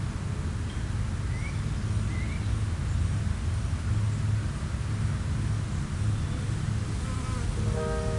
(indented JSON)
{
  "title": "Romeo, MI, USA - Romeo Churchbells & Field Ambiance",
  "date": "2015-07-22 15:15:00",
  "description": "From a picturesque Summer afternoon in a Romeo, MI backyard comes this recording of Churchbell songs and field ambiance. I used a CROWN SASS-P stereo mic with a large wind screen and low cut, and then ran that into my Tascam DR-07 recorder. You can get a really nice small town in the Summer vibe, with layers of crickets merging with the bells echoing from about a block away.",
  "latitude": "42.81",
  "longitude": "-83.02",
  "altitude": "255",
  "timezone": "America/Detroit"
}